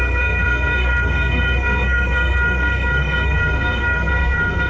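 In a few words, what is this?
crossing bell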